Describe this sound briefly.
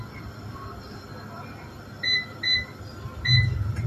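Air fryer's touch control panel beeping as its buttons are pressed to set it: six short, high beeps in two groups of three, with a soft low thump among the first group.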